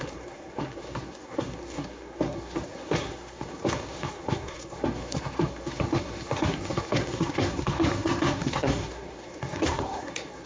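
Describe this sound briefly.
Wooden spoon stirring and beating flour into hot broth and butter in a metal pot, knocking and scraping the pot many times in quick succession as the thick choux dough forms. Before that, a quiet stretch with a few light taps.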